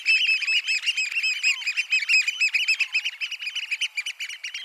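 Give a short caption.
Eurasian oystercatchers piping: a long, fast run of shrill repeated notes.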